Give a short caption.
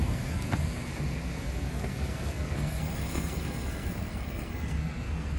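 Steady road traffic on a wet multi-lane avenue: cars and buses passing with a continuous hiss of tyres on wet asphalt over a low rumble.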